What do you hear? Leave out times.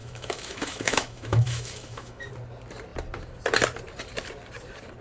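Cardboard trading-card box being slid out of a stack and handled, giving a few short rustles and scrapes of cardboard and wrapping.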